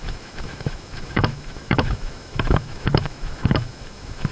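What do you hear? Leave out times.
Footsteps going down stone stairs.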